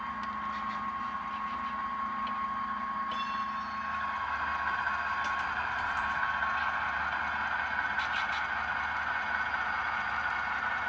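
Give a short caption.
Sound-equipped HO scale model diesel locomotives, their SoundTraxx Tsunami2 decoders playing diesel engine sound through small on-board speakers, with light clatter from the model train on the track.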